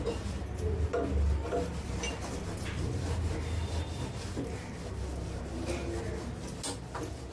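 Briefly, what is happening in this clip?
Coconut-coir scrubber rubbing and scratching back and forth over a stainless-steel gas stove top, with a few sharp knocks along the way.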